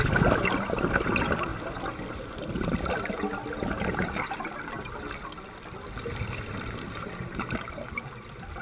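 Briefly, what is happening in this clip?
Scuba diver breathing through a regulator, heard underwater.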